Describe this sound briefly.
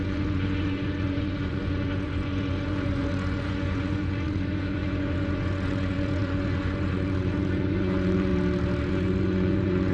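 Volvo BM 350 Boxer tractor running under load, powering a one-row Taarup forage harvester that is chopping standing corn and blowing it into a trailer.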